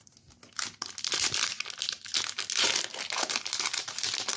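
Crinkly plastic trading-card packaging being handled, a dense run of fine crackles that starts about a second in and is loudest near the three-second mark.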